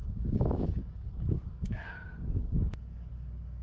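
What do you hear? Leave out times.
Wind rumbling on the camera's microphone at an exposed mountain summit, steady and low.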